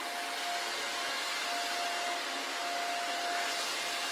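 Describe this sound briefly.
Electric air blower running steadily.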